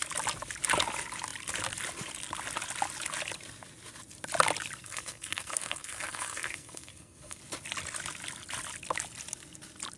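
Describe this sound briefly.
Hands crumbling gritty red dirt into a basin of muddy water: crunching and trickling as the grains fall in, with sloshing and splashing as the wet clay paste is squeezed.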